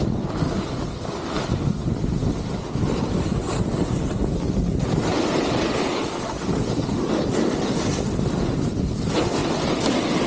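Wind rumbling on the microphone, with the hiss of a snowboard sliding and carving over snow, swelling and fading several times as the board turns.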